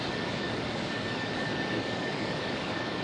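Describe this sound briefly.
Ship's engine room machinery running: a loud, steady mechanical noise with a thin high whine held over it.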